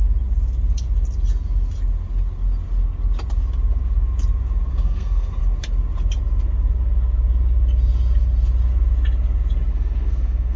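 Deep, steady rumble of a semi truck's diesel engine idling, heard from inside the cab. It turns steadier and a little louder about halfway through.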